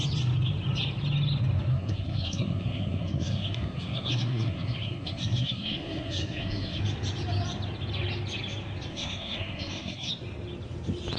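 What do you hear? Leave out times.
Small birds chirping and twittering continuously in the background.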